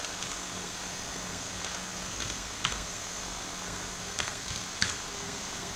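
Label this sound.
keyboard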